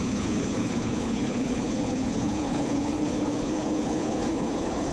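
Bombardier Innovia Metro 300 (Mark III) SkyTrain moving along the station platform, its linear induction motors giving a steady hum over the rolling noise of the train.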